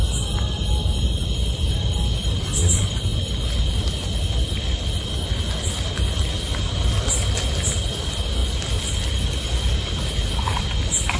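A steady, high-pitched chorus of crickets, faint over a low rumble.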